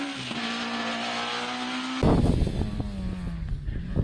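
Rally car engine under hard acceleration, its pitch climbing, dropping at a gear change about half a second in, then climbing again. About two seconds in, the sound cuts abruptly to a louder low rumble with irregular thumps, over a fainter engine note falling away.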